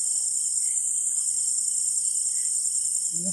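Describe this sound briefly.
Dense chorus of night insects chirring: one high, unbroken trill.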